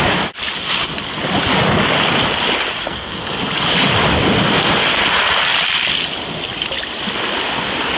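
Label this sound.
waves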